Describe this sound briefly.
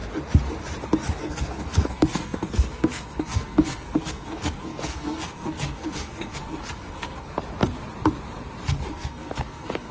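A steady hiss.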